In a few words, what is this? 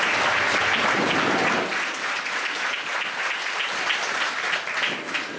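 crowd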